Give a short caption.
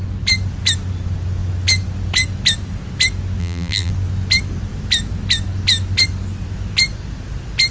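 American crow giving short, harsh caws.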